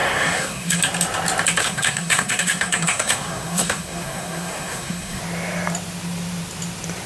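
Typing on a computer keyboard: a quick run of keystrokes lasting a couple of seconds, then one last key about three and a half seconds in, over a low steady hum.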